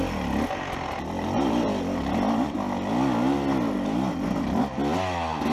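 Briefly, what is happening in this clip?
Enduro dirt bike engine running close up, revving up and down in quick surges as the bike climbs a steep rocky trail.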